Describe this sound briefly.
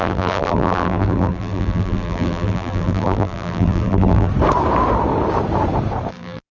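Wind rushing over the microphone of a moving two-wheeler, with its engine running underneath and the engine note rising and falling at times.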